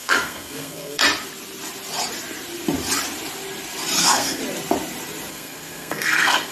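A metal spoon stirring and scraping a thick roasting turmeric-and-flour panjiri around a steel kadhai. Irregular strokes: a few sharp scrapes against the pan, about a second in and near the end, and longer rasping drags in between.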